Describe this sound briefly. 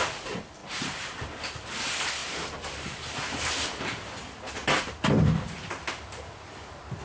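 Large foil-faced foam sheathing boards being handled and pushed into place against a wall.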